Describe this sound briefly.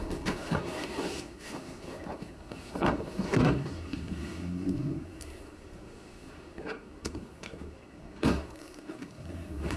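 Scissors cutting and slitting packing tape on a cardboard shipping box, with the tape tearing and the box knocking and thumping as it is handled.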